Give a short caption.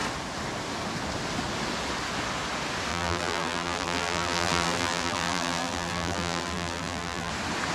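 Sea surf washing onto a beach: a steady rush of waves.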